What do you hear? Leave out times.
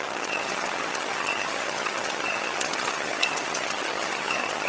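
Steady rain-like hiss throughout, with a bird repeating short high call notes and breaking a few times into quicker, bending twitters.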